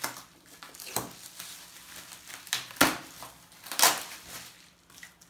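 Bubble wrap and plastic packing sheet rustling and crinkling as they are pulled back off an art panel in a wooden crate. It comes in several separate swishes, the loudest about two and a half seconds in.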